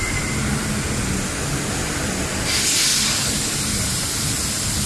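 Gloved hands working the exhaust pressure sensor free of its pipe: a brief rustling hiss about three seconds in, over a faint steady hiss.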